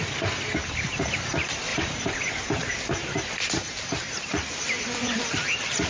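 Irregular crackling and snapping of leaves and stems, a few sharp cracks a second, as mountain gorillas feed on vegetation, over a faint buzz of insects.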